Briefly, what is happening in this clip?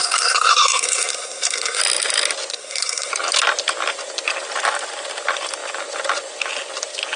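Screwdriver scratching and clicking as it turns a screw in a sheet-metal display housing.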